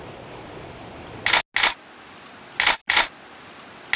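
Camera shutter clicking in pairs: two sharp double clicks, the first about one and a half seconds in and the second about a second later. A steady hiss runs before the first click and stops when it comes.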